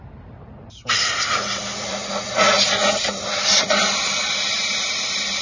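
Compressed-air blow gun on a coiled air hose hissing as it blows dust and debris out of an RV water heater's burner compartment. The hiss starts abruptly about a second in and swells louder a few times.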